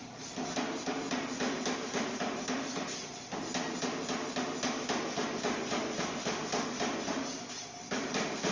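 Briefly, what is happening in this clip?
100 lb Reiter air-powered forging hammer pounding a hot 1045 steel bar in fast runs of blows.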